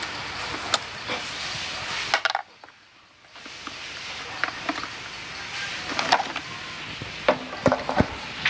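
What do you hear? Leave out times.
Scattered metallic clinks and knocks of a hand tool and terminal bolt as a motorcycle battery's positive terminal is undone.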